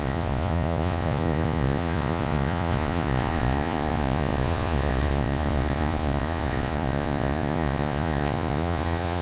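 Steady low rumble and hum of store background noise, with a shopping cart rolling along the aisle.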